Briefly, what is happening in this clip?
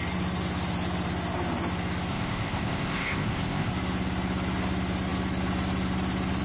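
A sawmill band saw running steadily while ripping a long mahogany plank: a constant mechanical hum under a continuous high sawing hiss.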